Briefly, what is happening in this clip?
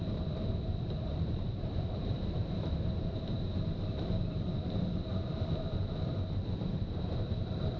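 Steady rush of airflow around an engineless glider in flight, heard inside the cockpit and heaviest in the low end, with a faint steady high whine above it.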